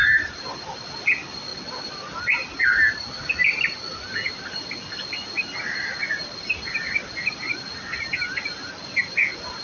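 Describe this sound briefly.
Red-vented bulbuls calling.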